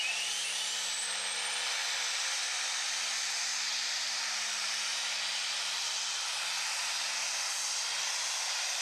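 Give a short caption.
Turbocharged diesel pulling tractor at full throttle dragging a weight-transfer sled: a loud, steady engine and turbo sound.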